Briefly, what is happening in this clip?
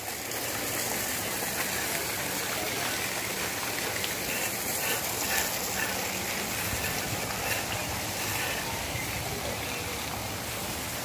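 Water running steadily, a continuous even rush of flowing water.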